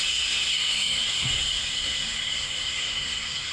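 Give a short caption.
Lift-TIG welding arc from a Sherman DigiMIG 200 Dual Puls inverter welder.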